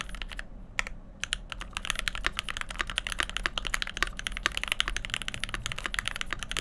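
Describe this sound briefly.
Steady fast typing on an AEBoards Constellation custom mechanical keyboard, with lubed Alpaca V2 linear switches on a full brass plate and Hammerworks CRP keycaps. The keystrokes come densely.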